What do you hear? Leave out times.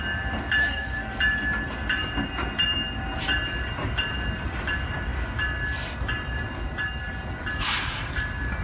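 Canadian Pacific diesel locomotive sounding its multi-chime air horn in the grade-crossing pattern.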